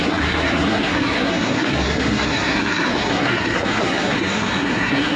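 Mobility scooter driving along a gravel trail: a steady motor hum with the tyres crunching over gravel.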